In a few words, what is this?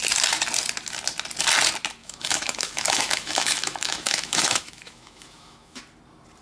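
booster pack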